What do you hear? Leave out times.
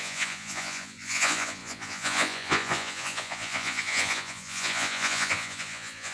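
Paper and plastic packaging crinkling and crackling as it is handled and unwrapped.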